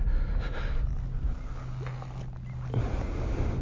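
A person breathing close to a helmet-mounted microphone over a low steady hum, with a louder breath-like hiss near the end.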